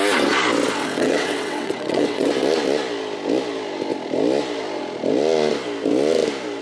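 KTM 300 XC-W two-stroke dirt bike engine revving in short, repeated bursts, about two a second, its pitch rising and falling with each. This is the throttle being blipped against a slipping clutch to hold a slow wheelie.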